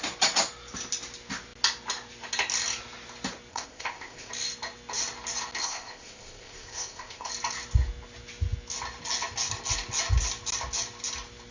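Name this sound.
ratchet wrench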